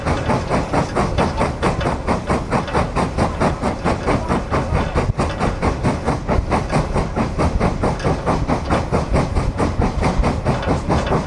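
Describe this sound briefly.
Frisco 1630, a 2-10-0 Decapod steam locomotive, working hard under a heavy freight train, its exhaust chuffing in a fast, even beat, heard from atop the tender just behind the cab.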